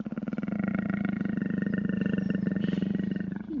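A big cat growling steadily, a low, rapidly pulsing sound that holds one pitch for about three and a half seconds and stops just before the end.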